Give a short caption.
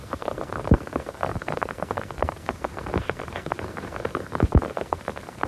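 Rustling and crackling of moss and lichen as mushrooms are plucked by a gloved hand and dropped into a wicker basket, with a few sharp knocks.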